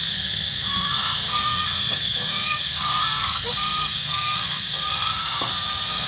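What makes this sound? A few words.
goose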